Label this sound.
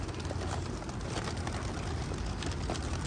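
crate lid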